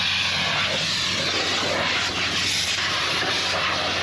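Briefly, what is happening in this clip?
Compressed-air hose blowing dust and chaff off a combine header.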